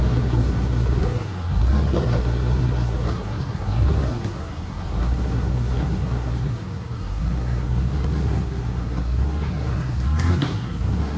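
Jeep engine running at low revs as the Jeep crawls over rock, its note rising and falling with the throttle.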